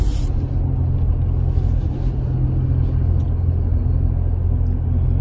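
Steady low rumble of a car's engine and road noise heard from inside the cabin while driving in slow traffic. A brief rustle right at the start.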